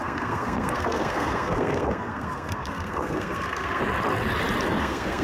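Steady road traffic noise from passing cars, mixed with wind on the phone's microphone.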